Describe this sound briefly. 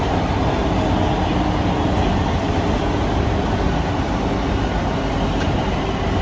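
Kuala Lumpur MRT train running at speed, heard from inside the carriage: a steady low rumble with an even rushing noise of wheels on track.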